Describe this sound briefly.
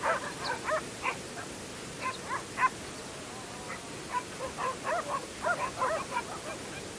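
Trumpeter finch calling and singing.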